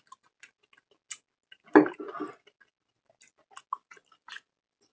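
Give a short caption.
A person chewing food, with wet mouth clicks and smacks scattered through.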